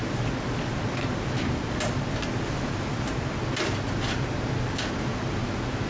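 Screwdriver working the power supply's mounting screws on a steel computer case, giving a dozen or so sharp metallic clicks and taps at irregular intervals, the loudest about three and a half seconds in, over a steady low background noise.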